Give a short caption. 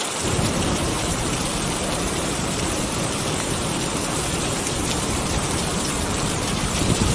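Heavy rain pattering steadily on a tin roof, an even hiss with no letup.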